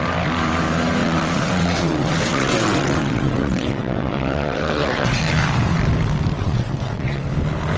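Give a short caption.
Motocross dirt bike engines running hard on the track, their pitch rising and falling repeatedly as the riders open and close the throttle through jumps and turns.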